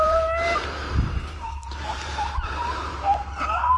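Beagles baying while running a rabbit: one long held bawl at the start, then a wavering run of higher bays that carries on.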